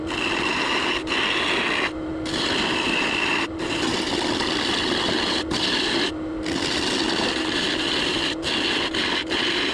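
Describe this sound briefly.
Wood lathe running while a turning tool cuts into a lopsided blank of glued walnut pieces and blue epoxy: a steady hum under the noise of the cut. The sound cuts out briefly again and again.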